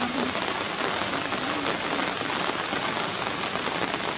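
Steady rain falling on wet surfaces, an even dense hiss with no letup.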